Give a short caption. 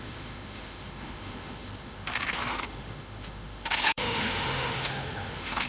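Steel bricklaying trowel spreading and cutting a wet mortar bed along the top of a brick course: a run of gritty scrapes and rubs, with a few short, sharper scrapes of the blade.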